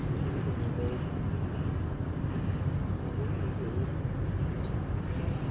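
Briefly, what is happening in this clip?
Steady low rumbling background noise.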